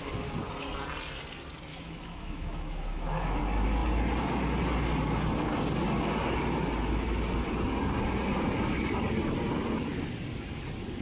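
A heavy engine passing close by. Its low rumble and rushing noise swell about two and a half seconds in, hold steady, and fade near the end.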